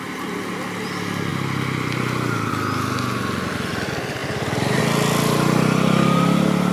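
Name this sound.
vehicle engine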